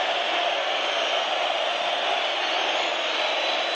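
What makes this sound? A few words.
background noise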